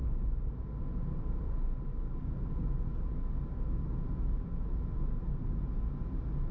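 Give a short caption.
Car driving on city roads: a steady low rumble of tyres and engine, with a faint steady high tone running through it.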